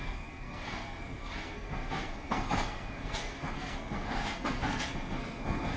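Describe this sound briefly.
Moskva-2020 metro train running, heard from inside the car as it accelerates: a steady low rumble with irregular sharp clicks from the wheels on the track.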